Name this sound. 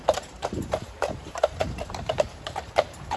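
horse hooves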